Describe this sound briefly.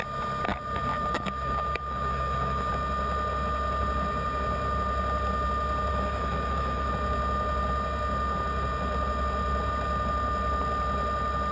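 Underwater recording of a diver propulsion vehicle's electric motor running with a steady whine and hum.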